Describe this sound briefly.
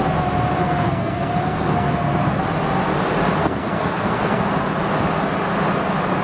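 Amphibious Army Duck tour vehicle's engine running steadily under load as it drives out of the water and up a dirt trail.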